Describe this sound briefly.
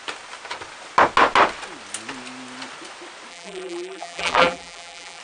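Irregular wooden knocks and clatters from roof repair work.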